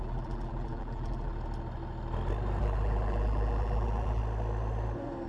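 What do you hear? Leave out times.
New Holland TS115 tractor's turbo diesel engine running under way, heard close up from the cab roof.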